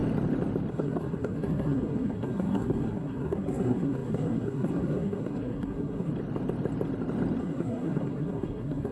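Moster 185 single-cylinder two-stroke paramotor engine idling steadily in flight, its propeller turning behind the pilot.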